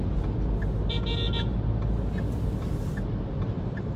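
Steady low road and engine rumble heard from inside a car, with a short car horn toot lasting about half a second just after a second in.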